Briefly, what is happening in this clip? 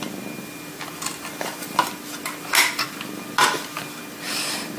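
Hard plastic parts of a toy tractor clacking as a toddler handles them: a few sharp knocks and small ticks.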